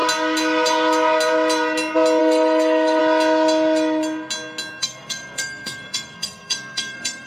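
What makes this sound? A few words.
crossing bell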